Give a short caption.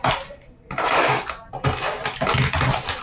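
Cardboard and wrapper packaging of a box of trading card packs crinkling, tearing and rustling as it is opened.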